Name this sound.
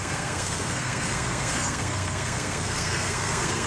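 train horn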